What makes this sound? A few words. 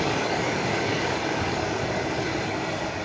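passenger train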